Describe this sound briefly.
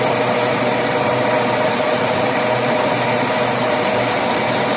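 Metal lathe running steadily while turning a steel shaft, the cutting tool taking a cut with cutting oil dripping on: an even machine hum with a few steady tones from the motor and headstock gearing over a constant hiss.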